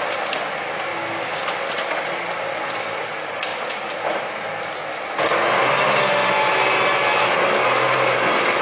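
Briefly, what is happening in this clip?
Valtra A124 forestry tractor working under load as it pulls a loaded log trailer with hydraulic wheel drive.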